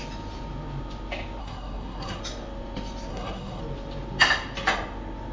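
Dishes and cutlery clinking in a dining room. There are a few light clinks, then two louder ringing clinks about four and four and a half seconds in, over a steady faint hum.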